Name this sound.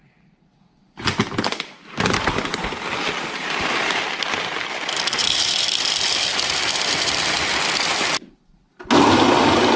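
motorcycle engine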